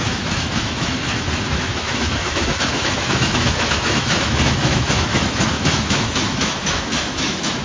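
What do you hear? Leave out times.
2TE116UD twin-section diesel locomotive passing close with its engines running.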